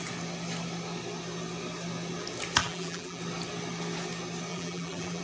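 Steady low hum of a running appliance or fan in a small room, with a single light tap a little before the middle.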